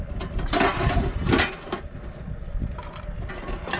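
A ladle dipping into and splashing a large metal pot of thick soup, with several short splashes over a steady low rumble.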